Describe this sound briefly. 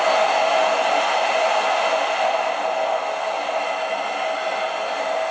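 Electric air pump running steadily with a whine, blowing air into a vinyl beach ball.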